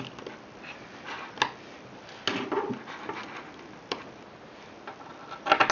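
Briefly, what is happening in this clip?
Small screws being turned out of a Casio Databank DB-150 watch's metal caseback with a precision screwdriver: many light clicks and scrapes of the bit in the screw heads.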